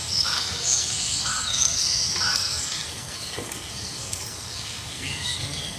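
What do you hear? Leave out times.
Many birds calling and chirping, short repeated calls overlapping one another.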